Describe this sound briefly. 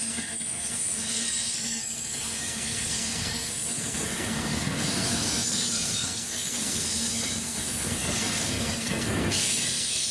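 Double-stack intermodal freight train rolling past at close range, steel wheels clattering over the rail with thin high-pitched wheel squeal coming and going.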